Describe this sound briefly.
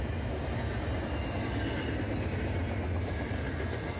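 Double-stack intermodal well cars of a freight train rolling past on the rails: a steady heavy rumble of steel wheels on track, with thin high-pitched wheel squeal wavering in and out.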